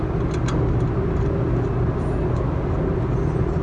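Steady low machine hum, unchanging, with two or three faint metallic clicks about half a second in.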